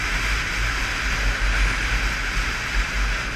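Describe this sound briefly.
Wind buffeting a helmet-mounted camera's microphone on a Honda motorcycle at road speed, with the engine and tyres running underneath.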